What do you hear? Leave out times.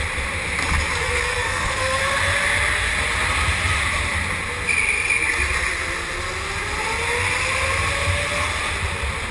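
Go-kart motor heard from on board, its pitch repeatedly rising as the kart speeds up along each straight and dropping into the next corner, over a steady rush of wind.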